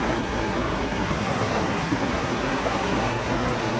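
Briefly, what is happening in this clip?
Steady, even roar of a large terminal waiting hall's ambience, with a low hum underneath.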